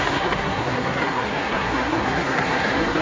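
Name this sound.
model train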